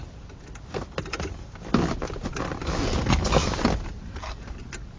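Small clicks and rubbing as a horn-pad ring is handled and pressed into the steering wheel hub, with a louder scraping, rustling stretch about one and a half seconds in that lasts about two seconds.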